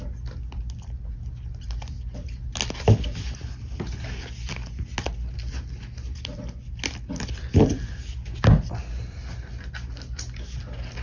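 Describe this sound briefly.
Trading cards and rigid plastic card holders being handled and sorted on a table: light rustling and scattered small clicks.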